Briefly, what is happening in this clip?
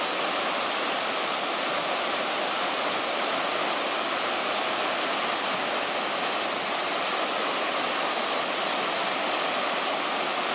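Mountain torrent cascading over boulders: a steady, even rush of white water.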